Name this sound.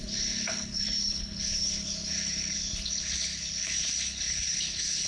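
insects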